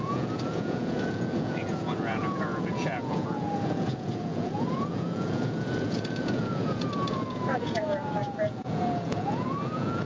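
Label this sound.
police siren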